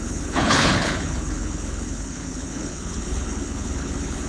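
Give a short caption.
Engine of a truck-mounted crane running steadily as it hoists a large root-balled tree.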